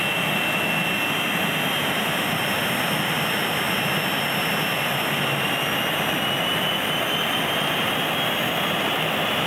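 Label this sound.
jet engine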